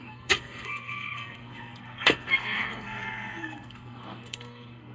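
Long iron digging bar jabbed into stony soil, striking twice about two seconds apart. Chickens cluck and call in the background.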